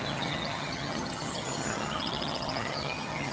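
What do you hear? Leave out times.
Birds singing: many short chirps and whistles.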